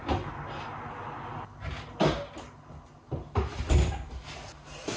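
A few separate knocks and clunks from kitchen things being handled, like a cupboard or drawer being opened and shut. The loudest, with a low thud, comes about four seconds in, after a sharper knock a little past two seconds.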